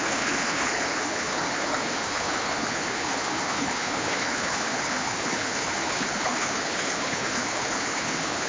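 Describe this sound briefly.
Shallow, rocky river flowing over and between boulders and stones: a steady rush of running water.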